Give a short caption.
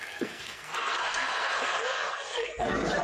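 Laughter and chuckling fading out, mixed with a TV comedy show's studio audience laughing and clapping.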